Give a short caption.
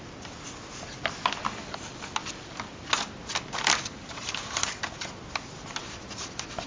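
Young Welsh Springer Spaniel puppies scrabbling about in a whelping box.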